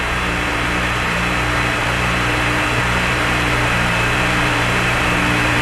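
Steady electrical hum with hiss on the Apollo 11 air-to-ground radio audio channel while no one is talking, with a faint higher tone that breaks off about once a second.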